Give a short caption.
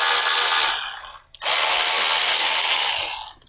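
A handheld power driver running in three bursts, spinning out fasteners to free the fuel rail.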